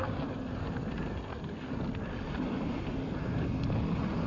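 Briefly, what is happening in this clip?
Mountain bike riding fast down a dry dirt trail: tyres rolling over hard-packed dirt and gravel, under heavy wind on the microphone that swells and eases with speed.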